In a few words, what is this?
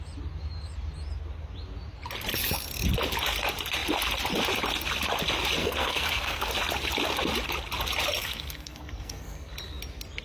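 water splashing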